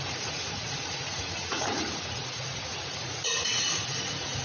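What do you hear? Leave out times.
Metal spoon clinking and scraping against a large metal cooking pot as boiled chickpeas are stirred into frying masala, over a faint steady sizzle.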